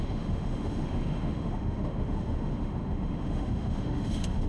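Steady low rumble of road and engine noise inside a moving car's cabin, with a brief click about four and a half seconds in.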